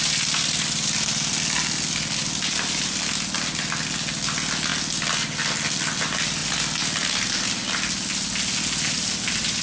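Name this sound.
hose water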